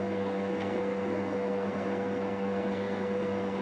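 Steady electrical hum, a few low constant tones over a faint hiss, unchanging throughout: room tone.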